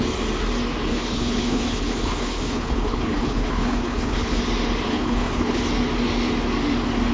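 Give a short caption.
Train engine idling.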